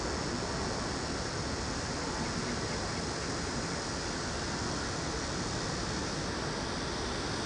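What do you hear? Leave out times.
Steady city ambience.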